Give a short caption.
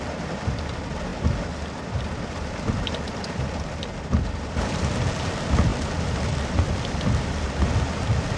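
Heavy rain pelting a car's windshield and roof, heard from inside the car: a steady hiss with frequent dull low thuds from heavy drops.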